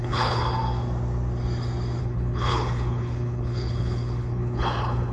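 A man breathing hard through a held push-up plank, winded at the end of a long push-up set: a heavy exhale about every two seconds, three in all, with softer inhales between, over a steady low hum.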